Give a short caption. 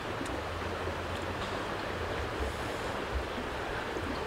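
Shallow stream running over rocks, a steady rushing with a few faint clicks.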